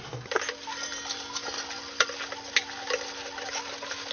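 Paper towel rustling and crinkling with small scratchy clicks as it is pressed and stuffed around coiled clock chains. A faint steady hum comes in about half a second in.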